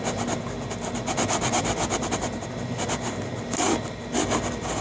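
Computer mouse rubbing back and forth across a desk in quick faint rasps, then a sharper click near four seconds in and a couple of lighter clicks after it.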